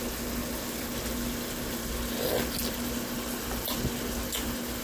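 A pot of broccoli soup simmering faintly on the stove with a low steady hum. About two seconds in comes a short slurp, then three quick lip smacks as the soup is tasted.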